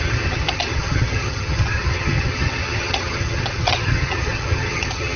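Scattered small metallic clicks of a lock pick and tension wrench working the pins inside a challenge lock being picked. About seven irregular clicks, the loudest about three and a half seconds in, over a steady low hum.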